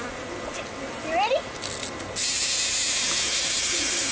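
A steady high-pitched hiss or buzz that starts abruptly about halfway through, holds level for a couple of seconds, and stops suddenly with a click at the end.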